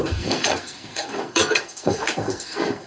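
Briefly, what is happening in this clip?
Close-miked mouth sounds of a man eating a bun.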